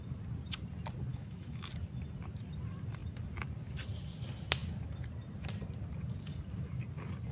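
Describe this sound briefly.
Outdoor ambience of a steady high drone of insects over a low rumble.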